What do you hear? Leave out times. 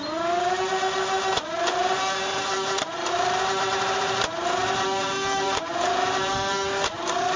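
Dart Zone Thunderbolt flywheel foam-dart blaster spinning up with a rising motor whine.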